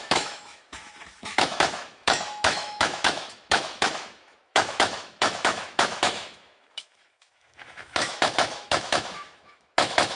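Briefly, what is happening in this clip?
Semi-automatic pistol fired in quick strings of closely spaced shots, with short pauses between the strings.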